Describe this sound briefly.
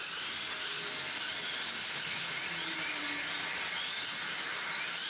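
Several electric slot cars with Rush 36/38k-class motors racing around the track: a steady high motor whine with quick rising and falling pitch sweeps over and over as the cars speed up and slow down. Voices chatter underneath.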